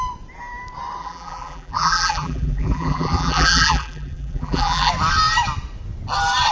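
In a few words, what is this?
goose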